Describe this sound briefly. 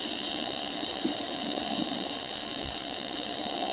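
Steady hiss of background noise with a faint high hum and a few faint clicks.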